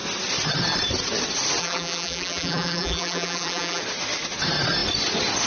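KN95 mask production machine running, with a repeating mechanical cycle about every two seconds over steady machine noise.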